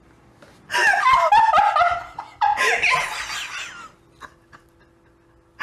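A woman laughing hard in loud fits, the first starting about a second in, a second after a short break, and another beginning near the end.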